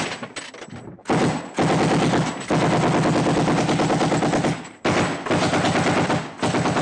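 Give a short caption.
Machine gun firing in many bursts at a rapid rate of fire.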